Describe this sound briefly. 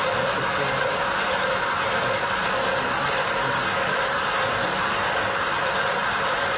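Steady machine or vehicle running noise: a loud, even rush with a constant hum of several tones, starting suddenly at the outset and holding unchanged.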